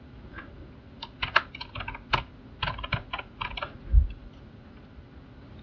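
Typing on a computer keyboard: a quick, uneven run of keystrokes lasting about three seconds, followed by a single soft, low thump.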